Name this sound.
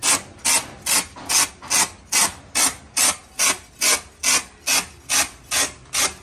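rasp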